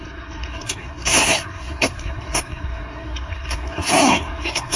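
Close-up eating sounds of a person eating seafood by hand: wet lip smacks and sharp clicks, with two longer slurps, one about one and a half seconds in and a louder one about four seconds in.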